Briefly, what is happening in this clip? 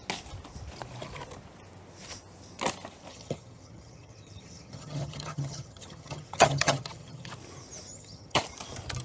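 Footsteps across a yard littered with storm-downed sticks and leaves, with scattered sharp snaps and knocks as twigs crack underfoot.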